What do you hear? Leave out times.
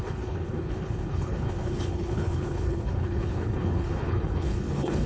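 Steady low outdoor rumble.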